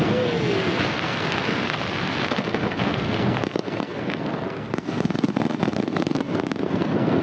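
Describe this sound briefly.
Di Matteo fireworks display at full intensity: a dense, unbroken barrage of shell bursts and bangs.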